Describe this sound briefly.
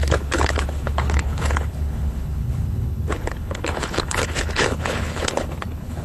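Kraft-paper coffee bag crinkling and rustling in short crackly spells as it is handled and opened by hand.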